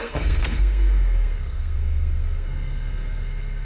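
Car engine starting: a brief crank, then it catches, revs up in the first second or so and settles into a steady idle. The cranking pulled the battery to 9.6 volts, right at the limit, so the battery passes but is suspect.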